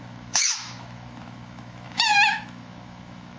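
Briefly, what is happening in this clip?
Squeaky ball toy being pressed by a dog, giving short squeaks with a wavering pitch.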